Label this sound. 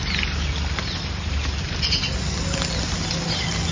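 birds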